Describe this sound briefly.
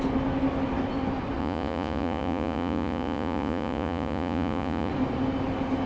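JR East E217 series EMU motor car (Mitsubishi GTO-VVVF inverter, MT73 traction motors) running at a steady speed. A steady motor and gear whine holds one pitch over the rumble of wheels on rail.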